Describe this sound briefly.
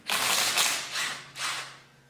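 Several sharp metal knocks and clanks, each ringing out briefly, from tools and axle parts being handled during a Dana 60 front axle kingpin teardown.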